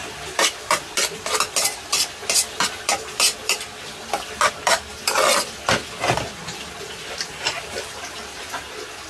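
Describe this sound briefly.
A spoon scraping and clinking in a pot as rice with lettuce and stir-fried eggplant is mixed. It comes as many short scrapes.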